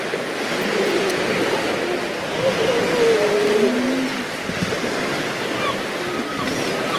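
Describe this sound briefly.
Grey seals moaning in long, wavering, howl-like calls (seal "singing") over a steady wash of surf and wind.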